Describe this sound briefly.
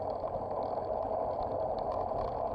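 Steady rushing wind noise on the microphone of a rider descending a rutted dirt track, with rattling and a few sharp knocks from bumps.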